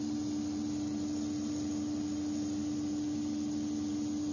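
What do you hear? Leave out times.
Large natural gas generator set running steadily under load, supplying about 300 kW to the grid: a constant drone with one strong steady hum and a hiss over it.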